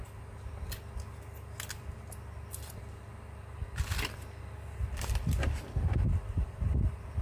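Handling noise as a Huawei P20 lite's opened midframe and small parts are moved about on a desk: a few light clicks and taps, then heavier low knocks in the last couple of seconds as the frame is set down.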